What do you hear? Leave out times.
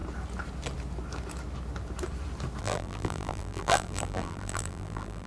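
A zipper on a small plush toy being worked closed by hand: a run of faint, short scratchy strokes and clicks mixed with fabric rustling.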